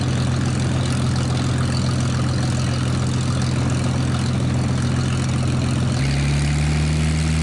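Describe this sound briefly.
Hawker Hurricane Mk.I's Rolls-Royce Merlin III V12 engine running on the ground, propeller turning, a loud steady drone.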